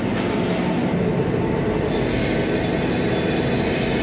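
Gas-fired industrial curing oven running, a steady mechanical noise with a low hum from its burner and the blower that keeps the hot air circulating in the chamber.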